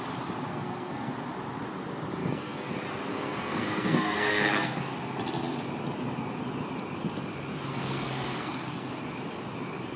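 Steady outdoor traffic noise, with a vehicle passing loudest about three and a half to four and a half seconds in and a fainter one around seven and a half seconds in.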